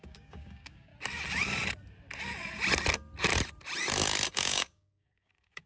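DeWalt DCF891 20V XR 1/2-inch cordless impact wrench hammering on a truck wheel's lug nuts in five bursts of up to about a second, after a second or so of light clicks. The nuts come loose easily.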